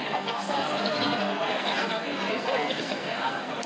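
Audience chatter: many people talking at once, their voices overlapping into an indistinct murmur. A brief click sounds just before the end.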